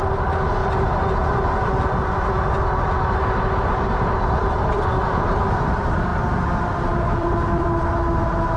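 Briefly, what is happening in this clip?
A fat-tire electric bike's 750 W motor whines steadily over a constant rumble of wind and tyre noise while riding.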